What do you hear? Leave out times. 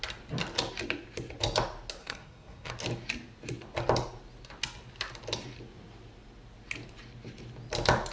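An UpLULA plastic-and-metal magazine loader being squeezed as 9mm cartridges are pushed one by one into a stiff-sprung 17-round pistol magazine.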